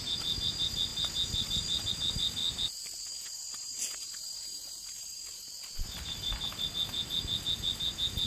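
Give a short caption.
A steady, high insect drone of forest insects.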